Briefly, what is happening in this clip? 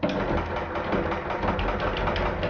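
Old wooden panel door rattling in its frame, shaken at its handle.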